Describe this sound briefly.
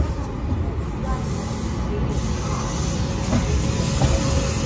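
Passenger train running on the rails, heard from the coach doorway.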